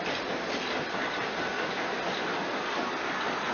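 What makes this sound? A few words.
subway train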